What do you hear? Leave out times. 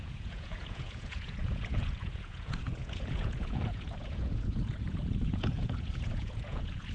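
Wind rumbling on the microphone over water splashing and lapping around an open canoe being paddled on choppy water.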